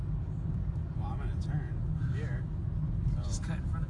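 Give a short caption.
Steady low road and engine rumble heard inside the cabin of a moving car.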